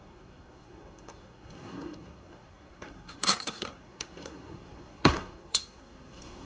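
Metal cutlery clattering in a kitchen drawer as a spoon is taken out, about halfway through, followed by a heavy knock and a light clink.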